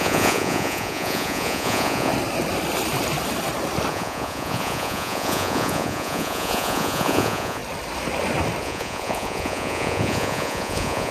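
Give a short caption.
Sea waves washing in at high tide on a big spring tide: a continuous surf noise that swells and eases with each wave.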